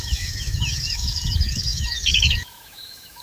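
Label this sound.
bird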